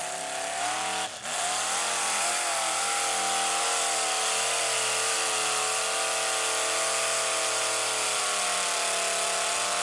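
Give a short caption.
Chevrolet mud-bog pickup's engine revving hard at full throttle, its tires spinning through deep mud.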